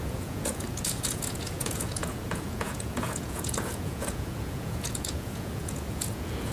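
Plastic knife scraping and tapping on wax paper as it mashes crushed powder blush with drops of alcohol into a paste: faint, irregular little scrapes and clicks.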